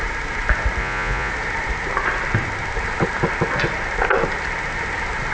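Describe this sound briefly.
Airedale Terrier's jaws snapping shut at bubbles.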